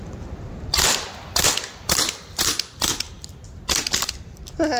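Byrna TCR less-lethal launcher firing seven quick shots, about half a second apart, with a short pause before the last two.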